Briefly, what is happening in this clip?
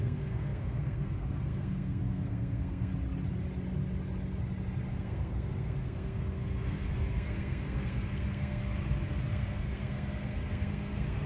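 Car engine and tyre/road noise heard from inside the cabin while driving on a highway.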